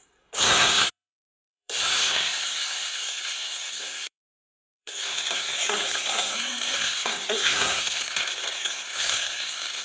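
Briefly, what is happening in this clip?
Diced bottle gourd sizzling in hot oil tempered with cumin and red chilli, in a steel saucepan, while a metal spatula stirs and scrapes against the pot.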